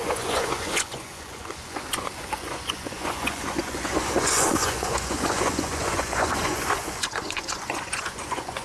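Close-miked mukbang eating sounds: chewing, lip smacks and small wet clicks. A louder bite and slurp comes about four and a half seconds in, as a mouthful of seasoned greens goes in.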